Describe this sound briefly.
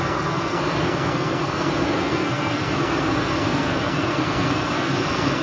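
Jet engines of a Boeing 737-300 (CFM56 turbofans) running through its landing and rollout: a steady rush of engine noise with a faint high whine above it.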